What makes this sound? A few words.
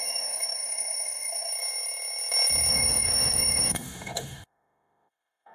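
alarm clock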